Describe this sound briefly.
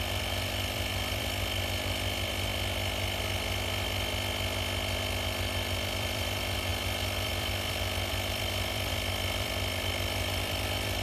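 Dr. Auto 12-volt portable tire inflator's compressor running steadily with a loud buzzing hum, pumping a tire up toward its set pressure of 36 PSI.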